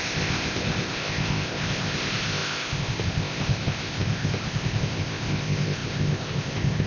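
Car driving slowly through street floodwater, heard from inside the cabin: a steady wash of water around the tyres over a low, even engine hum.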